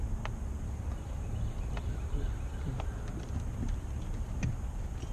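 Steady low rumble of open-air background with a few light, scattered clicks, about four over several seconds, as fishing tackle is handled at the side of the boat.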